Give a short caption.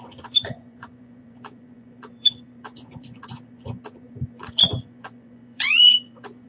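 Fife canaries calling at the nest: scattered short chirps.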